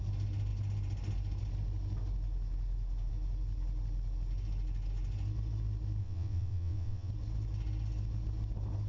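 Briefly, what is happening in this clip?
Car engine running as the car drives along, heard from inside a stripped bare-metal cabin.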